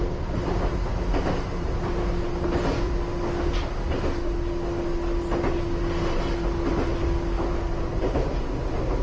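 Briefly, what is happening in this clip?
Meitetsu electric train running along the track, heard from the driver's cab: a steady rumble with the clickety-clack of wheels over the rail joints. Under it runs a steady hum that drops out and comes back a few times.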